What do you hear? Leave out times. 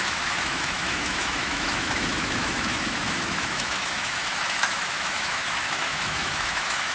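Steady rain falling on broad tree leaves, with low rolls of thunder swelling up a few times.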